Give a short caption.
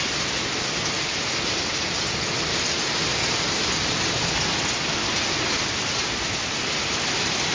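Quartz sand sorting line running.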